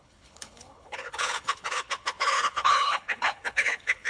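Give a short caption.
A flock of free-range chickens clucking.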